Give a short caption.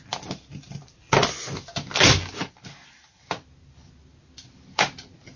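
Creative Memories Border Maker punch cutting a dips-and-diamonds border into black cardstock.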